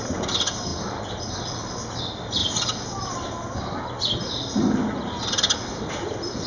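Horse cantering on soft indoor arena footing, its hoofbeats muffled and low, with short high chirps every second or two above them.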